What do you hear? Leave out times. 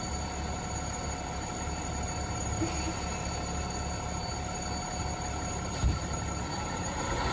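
FDNY squad fire truck's diesel engine running as it pulls out of the firehouse.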